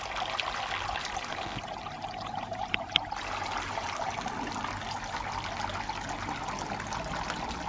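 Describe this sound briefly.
Small solar-powered garden fountain running: thin streams of water falling from the rim of its umbrella into the basin, a steady splashing trickle.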